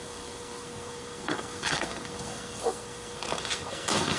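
A few short, faint rustles and taps from hands handling the cardboard toy box and plastic doll, the loudest near the end, over a faint steady hum.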